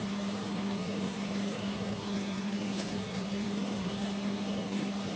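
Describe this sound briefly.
A steady low appliance hum with an even hiss, under faint scattered clicks and mouth sounds of someone chewing food and picking it up by hand.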